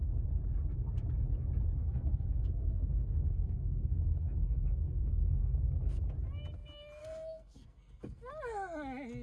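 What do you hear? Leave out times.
Car driving, its steady road and engine rumble heard from inside the cabin.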